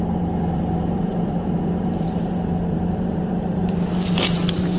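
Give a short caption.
2002 Mercedes SL 500's 5.0-litre V8 on a cold start.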